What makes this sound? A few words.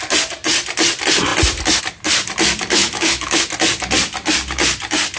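scrubbing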